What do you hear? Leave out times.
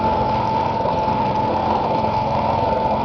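A 16 hp Briggs & Stratton single-cylinder Synchro-Balanced engine running steadily and evenly, a sign of a good-running engine.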